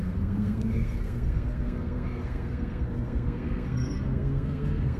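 Riverside ambience: a low engine drone with slowly drifting pitch, and short high squeaky calls about every second or so, with a brief high falling whistle about four seconds in.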